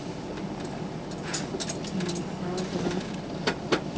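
Vehicle driving slowly, heard from inside the cabin: a steady low engine and road rumble with scattered light clicks and rattles.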